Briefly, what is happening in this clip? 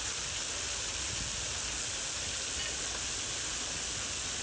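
Heavy rain mixed with small hail pelting wet paving stones: a steady, dense hiss with no letup.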